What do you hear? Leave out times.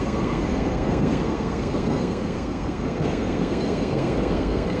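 New York City subway trains running through an underground station: a steady rumble and rattle of steel wheels, with clicks over the rail joints and intermittent high wheel squeal.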